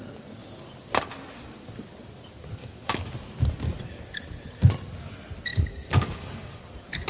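Badminton rally: about five sharp cracks of rackets striking the shuttlecock, one every one to two seconds, with dull thuds of players' feet landing on the court.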